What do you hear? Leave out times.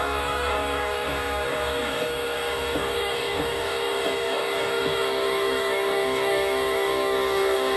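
Automatic blood pressure monitor's electric air pump running steadily as it inflates the arm cuff.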